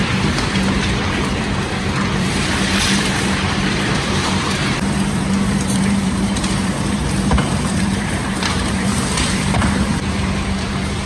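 Steady low mechanical hum with a constant low tone, broken by two sharp knocks, one past the middle and a louder one about two seconds later.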